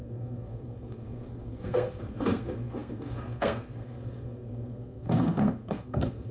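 Rustling of coily hair and clip-in extensions being handled and parted with the fingers, in short bursts starting about one and a half seconds in, loudest near the end, over a steady low electrical hum.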